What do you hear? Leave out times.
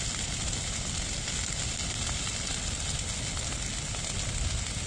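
A brief low rumble.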